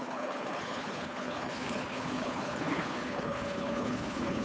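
X'Trapolis electric suburban train approaching slowly, a steady rush of running noise that grows a little louder, with a faint steady whine that firms up about three seconds in.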